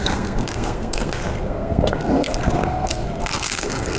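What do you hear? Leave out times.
Crisp potato chips being bitten and chewed up close.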